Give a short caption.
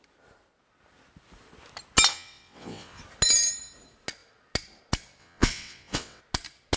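A worn half-inch AF spanner clicking and clinking against the nuts and cast-iron housing of the diesel engine's front cam support as it is fitted and worked on the nuts. Two clinks ring on a moment.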